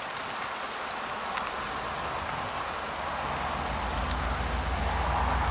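Steady rain with scattered drop clicks; from about halfway through, the low diesel engine rumble of an approaching freight locomotive rises underneath it and grows louder.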